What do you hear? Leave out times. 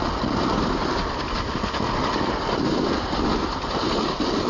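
Cooper Super Sprint dog sled's runners sliding over snow behind a three-husky team, a steady rushing noise with louder swells now and then, mixed with wind noise on the microphone.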